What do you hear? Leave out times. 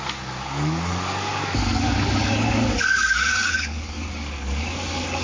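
Lifted Jeep's engine revving in bursts and labouring as it crawls up a rutted, rocky trail, growing louder as it comes closer.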